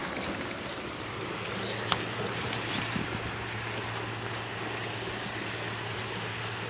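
Steady outdoor background noise with a few light knocks and rustles as a landing net holding a trout is lifted onto the bank. A low steady hum comes in about three seconds in.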